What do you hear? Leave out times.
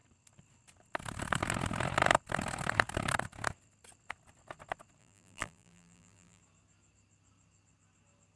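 Steel cleaver rapidly mincing cabbage, shallots, garlic and chili on a plastic cutting board: two long runs of fast chops with a short pause between.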